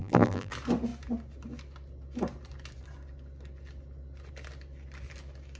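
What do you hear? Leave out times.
Hands pulling a cut circle of pizza dough free from the sheet, with parchment paper crinkling and soft dough tearing where the cutter did not go all the way through.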